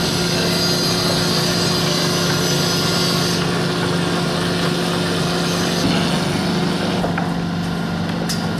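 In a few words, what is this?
dozer engine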